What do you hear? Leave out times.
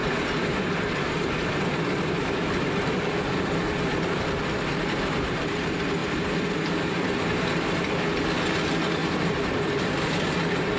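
Cat 140M3 motor grader working, its blade with bit boards and triangle teeth scraping and shattering ice on the road: a loud, steady grinding and rattling over the diesel engine.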